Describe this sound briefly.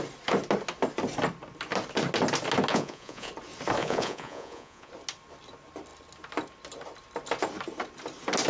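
Handling noise from a monitor video cable being pulled across a desk and plugged in.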